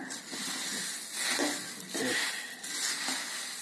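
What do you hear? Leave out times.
A steel spoon stirring dry puffed paddy through syrup in an aluminium kadai, with the rustle and crunch of the grain and the spoon scraping and clinking against the pan.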